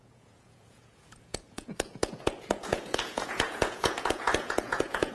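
A small group of people clapping, starting with a few scattered claps about a second in and building into steady applause.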